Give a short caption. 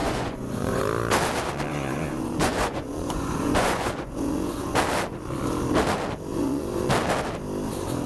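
KTM 500 dirt bike engine running hard on a rough trail, its revs rising and falling, with frequent sharp knocks throughout.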